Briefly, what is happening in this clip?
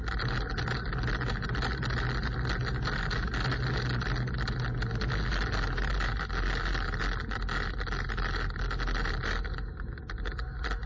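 Riding noise of an electric scooter on a dirt and gravel track, picked up close to the wheel: heavy rumble and wind noise with a steady hum.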